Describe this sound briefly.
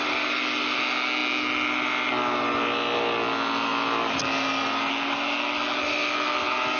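Engine-driven garden branch shredder running under load as branches are fed in.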